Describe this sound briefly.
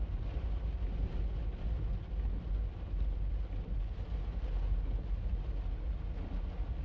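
Car driving on wet streets in heavy rain, heard from inside the cabin: a steady low rumble of engine and tyres with rain on the car.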